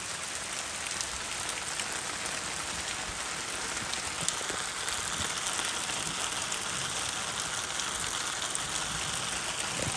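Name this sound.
rain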